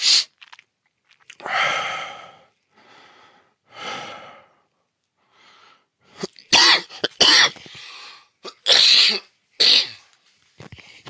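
A man coughing: two sharp coughs at the start, then a fit of about four more coughs a few seconds later. Between them come two longer, breathy exhalations.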